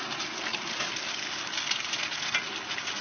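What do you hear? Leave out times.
Eggs frying in a pool of hot oil on a large flat griddle: a steady sizzle with many small crackling pops.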